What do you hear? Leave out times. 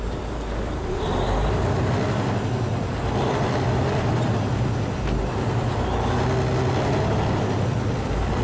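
Semi truck's diesel engine heard inside the cab, pulling up through the gears as the truck gets under way.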